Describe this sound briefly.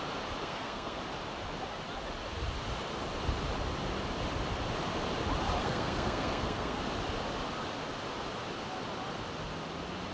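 Surf washing onto a sandy beach as a steady hiss of breaking waves, with gusts of wind buffeting the microphone now and then.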